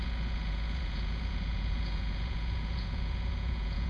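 Steady drone of a running engine, heard outdoors at a distance, with an even low rumble throughout and no sudden changes.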